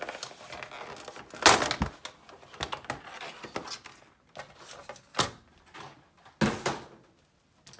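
Clear plastic packaging crinkling and crackling as a We R Memory Keepers 'The Works' all-in-one crafting tool is pulled out of it, loudest about two seconds in. Later come two sharp knocks as the plastic tool is set down and moved on the table.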